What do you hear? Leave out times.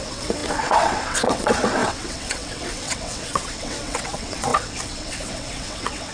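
Close-up eating sounds.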